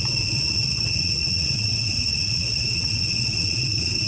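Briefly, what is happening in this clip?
A chorus of insects buzzing in one continuous high, shrill drone that holds steady the whole time, over a low rumble.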